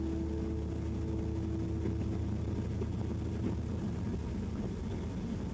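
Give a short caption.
Steady engine and road noise heard from inside a vehicle driving along a city street.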